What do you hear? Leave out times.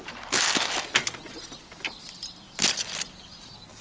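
Metallic rattling and sharp knocks around an aluminium horse trailer as things are moved about.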